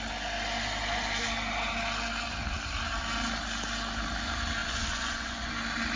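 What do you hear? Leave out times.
Align T-Rex 600 radio-controlled helicopter in an MD500 Defender scale body, its rotors and motor running with a steady multi-toned whine as it flies.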